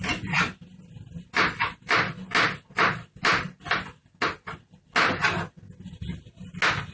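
Kitchen knife chopping fresh ginger on a plastic cutting board: a run of sharp taps about two a second, paused briefly twice.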